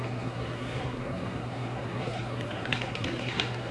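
Steady low hum of room background, with two faint clicks late on as hands work the plastic camera grip.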